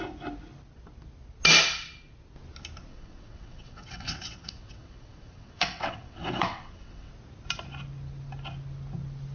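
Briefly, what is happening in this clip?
Metal parts of an antique crank-operated cheese slicer being reassembled by hand.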